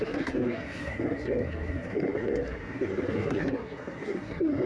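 A loft full of domestic pigeons cooing, many low coos overlapping without a break.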